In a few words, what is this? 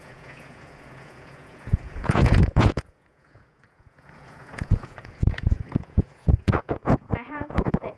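microphone handling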